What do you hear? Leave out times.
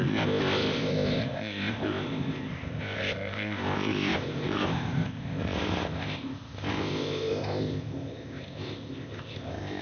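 Motocross bike engines revving up and down around a dirt track, their pitch rising and falling as the riders throttle on and off over the jumps.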